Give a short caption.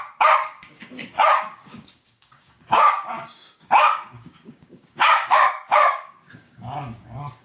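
West Highland Terriers play-barking in quick runs of short, sharp barks with brief pauses between the runs.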